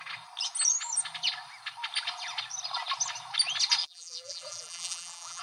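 A chorus of small birds chirping, faint: many quick chirps and short rising and falling whistles over a steady hiss. Everything cuts out briefly about two-thirds of the way through, and the chirping is sparser after that.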